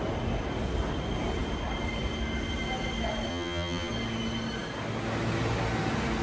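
Subway train rumbling along the rails with its wheels squealing in high steady tones; the squeal fades out a little past halfway, leaving the low rumble and hum of the train.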